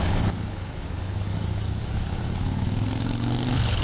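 Steady low engine hum of motor-vehicle traffic. It drops in level about half a second in, then gets suddenly louder near the end.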